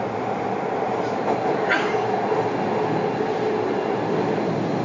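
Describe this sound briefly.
Running sound inside a JR Kyushu 305-series EMU motor car.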